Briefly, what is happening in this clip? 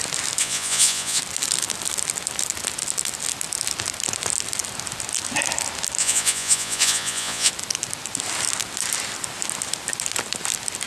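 Small fire of split dry kindling crackling: irregular sharp snaps and pops.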